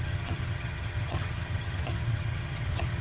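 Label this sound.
ticking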